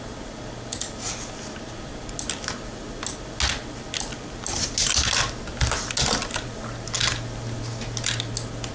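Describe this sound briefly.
Typing on a computer keyboard: irregular keystroke clicks in three main runs with scattered single taps between, over a faint steady low hum.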